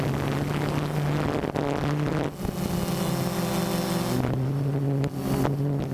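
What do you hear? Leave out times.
A drone's electric motors and propellers whine and hum in flight, heard close from the onboard camera, with wind noise on the microphone.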